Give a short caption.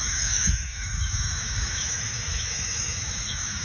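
Water spraying in a steady fine hiss that swells and eases, a light misting of freshly sown seeds to keep the soil moist.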